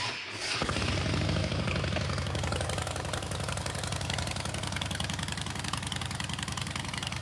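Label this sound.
motorcycle engine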